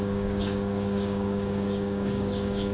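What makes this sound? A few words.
birds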